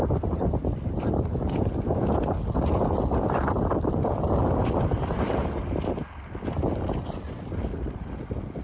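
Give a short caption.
Wind buffeting a microphone outdoors.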